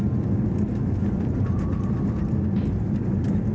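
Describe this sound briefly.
Cabin noise of an Airbus A320-family jet airliner on its runway roll: a loud, steady low rumble from the jet engines and the wheels on the runway, heard from inside the cabin.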